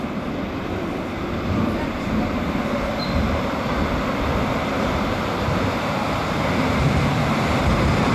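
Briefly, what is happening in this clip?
Trams running through an underground station: one approaches and runs past.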